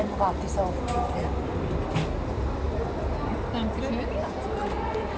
st. gallen (CH), main station, pedestrian subway - st. gallen (CH), main station, pedestrian underpass
recorded june 16, 2008. - project: "hasenbrot - a private sound diary"
Saint Gallen, Switzerland